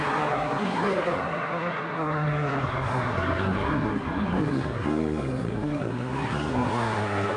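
A car engine running steadily, then its revs dip and climb back up in the second half.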